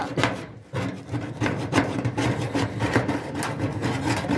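Hand paint scrapers, a flat scraper blade and a utility knife, scraping old paint off a painted chest in quick, uneven strokes, with a short lull just under a second in.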